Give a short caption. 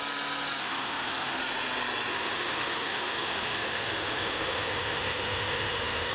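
Dyna Digger power shovel's small two-stroke engine running hard as its reciprocating blade cuts palm roots in the soil. The engine note swings up and down in pitch in slow arcs several times as the blade works.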